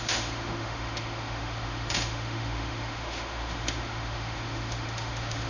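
Plastic vapor-barrier sheet being pressed back onto a truck's inner door panel by hand: a couple of sharp clicks just after the start, another about two seconds in and a few faint ticks, over a steady low hum.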